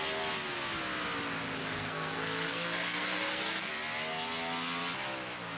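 Race car engine running at a distance, its pitch falling and then climbing as it slows and accelerates, with abrupt pitch steps like gear changes about three and a half and five seconds in.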